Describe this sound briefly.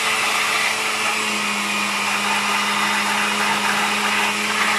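Oster countertop blender running steadily, blending a full glass jar of thick pumpkin pie filling while dissolved gelatin is poured in through the lid opening.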